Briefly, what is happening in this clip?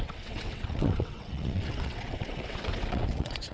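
Wind buffeting the microphone with a steady low rumble as a mountain bike rides fast down a dirt forest trail. Scattered clicks and knocks come from the bike jolting over the rough ground.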